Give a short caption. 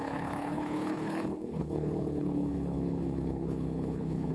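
Car engine accelerating, its pitch rising steadily.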